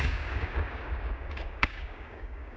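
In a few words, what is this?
fireworks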